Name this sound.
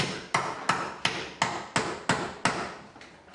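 hammer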